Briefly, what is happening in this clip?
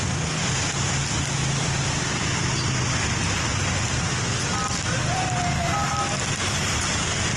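Steady street traffic noise: the continuous hum and rumble of passing road vehicles.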